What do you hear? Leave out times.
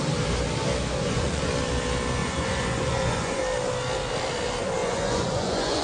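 Motorcycle engine and road noise riding through traffic.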